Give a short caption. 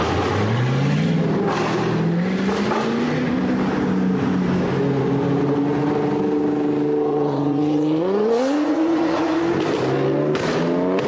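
Performance car engines accelerating and passing.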